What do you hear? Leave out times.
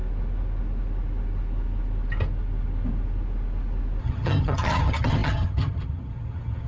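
GMC Denali 2500HD's Duramax diesel engine running steadily, heard from the truck bed.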